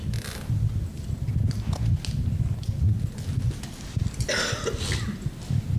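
Room noise in a pause between speakers: a low, uneven rumble of movement with a few soft knocks, and a short cough-like burst about four and a half seconds in.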